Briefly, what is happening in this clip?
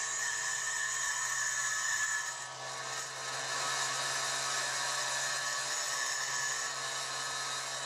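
High-speed electric rotary tool running with a steady whine, as used to grind the ports of a two-stroke cylinder.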